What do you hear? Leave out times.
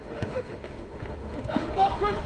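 Many voices shouting over one another at an outdoor soccer match.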